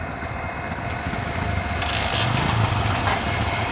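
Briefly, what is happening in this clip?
EMD WDP4D diesel locomotive's two-stroke V16 engine running as it moves along the track: a deep throb under a high turbocharger whine.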